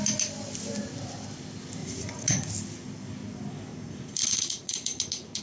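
FLAG 1/2-inch drive ratchet handle clicking as its head is turned back and forth by hand, the pawl snapping over the gear teeth. There are a few clicks at the start and a single click in the middle, then a quick run of rapid clicks about four seconds in.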